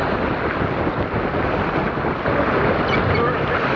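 Wind buffeting the microphone over the rush of water along the hull of a heeled Sonar keelboat sailing in a strong breeze; steady throughout.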